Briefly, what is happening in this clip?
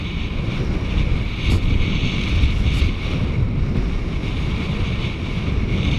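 Wind rumbling on the microphone and water hissing past a kiteboard moving at speed.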